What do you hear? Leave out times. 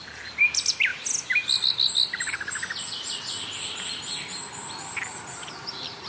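Small birds chirping and calling in quick runs of rapidly repeated notes, several calls overlapping at times.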